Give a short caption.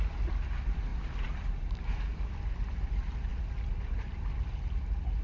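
Wind buffeting the microphone as a steady, fluctuating low rumble, with a few soft washes of water around the concrete breakwater blocks.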